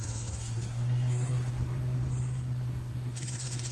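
Insects trilling: two buzzy, rapidly pulsing high trills about a second long, one at the start and one near the end, with short high chirps between them, over a steady low hum.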